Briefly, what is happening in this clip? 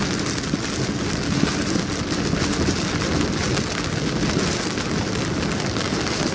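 Heavy thunderstorm rain pelting a car's windscreen and roof, heard from inside the car as a dense, steady patter of drops.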